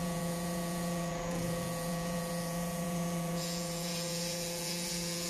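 Hydraulic metal-chip briquetting press running: a steady, even hum-and-whine from its hydraulic drive, with a high hiss joining about three seconds in.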